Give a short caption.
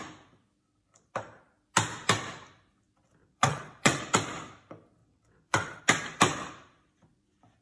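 Wooden mallet striking a mortise chisel into timber, chopping out mortise waste.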